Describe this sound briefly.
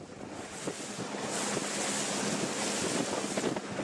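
Wind rushing over the microphone and water hissing past a rigid inflatable boat under way at speed, with the boat's engine running low underneath.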